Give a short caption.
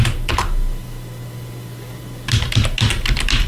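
Computer keyboard typing.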